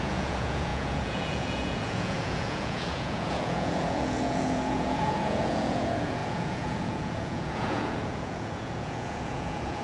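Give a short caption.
Steady background noise, like distant traffic.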